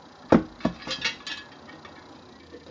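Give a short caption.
Metal parts of a one-arm bandit mechanism clattering and clicking against each other and the workbench as the metal base plate is handled and turned over.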